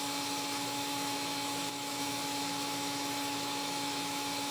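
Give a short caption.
TIG welding arc burning steadily on a carbon steel pipe root pass: an even hiss with a constant whine.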